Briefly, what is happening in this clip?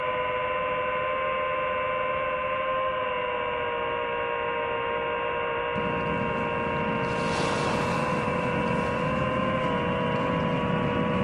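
DJI FPV quadcopter's motors and propellers whining: several steady tones that drift slowly up and down in pitch as the throttle changes.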